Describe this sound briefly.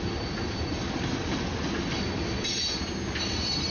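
BNSF coal train's hopper cars rolling past: a steady rumble of steel wheels on rail with clickety-clack over the joints.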